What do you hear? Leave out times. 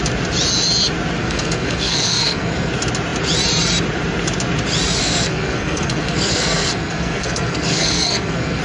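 Seagull SC198 compact film camera being fired frame after frame.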